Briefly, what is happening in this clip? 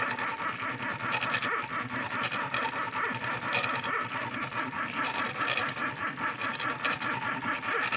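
Stepper motors of a homemade mini CNC laser engraver driving the X and Y axes while raster-engraving a photo: a steady buzzing whine that pulses rapidly, with a short click now and then.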